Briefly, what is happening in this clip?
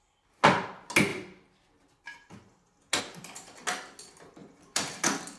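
A series of separate wooden and metal knocks and clunks as the metal clamps are set down on a wooden workbench top and the wooden vise jaw is unhooked and lifted away from the bench.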